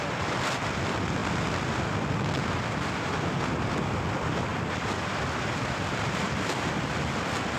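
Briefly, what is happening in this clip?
Steady rushing wind and road noise from a vehicle driving at speed, with wind buffeting the microphone.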